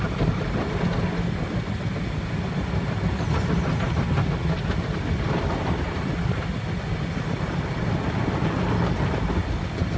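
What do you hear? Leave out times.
Automatic car wash heard from inside the car: a steady low rumble.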